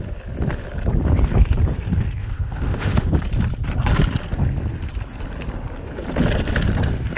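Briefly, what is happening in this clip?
Mountain bike ridden fast down a dirt trail, heard from a body-mounted action camera: wind buffets the microphone while the tyres rumble over dirt and leaves. The bike rattles and knocks over bumps throughout.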